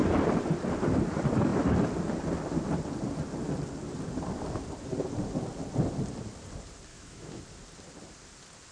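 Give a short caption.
Thunder over steady rain.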